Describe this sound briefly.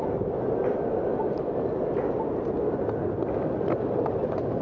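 Steady rushing noise of a bicycle being ridden along a city street: wind and tyre noise on the bike camera's microphone, with a few faint clicks and ticks scattered through it.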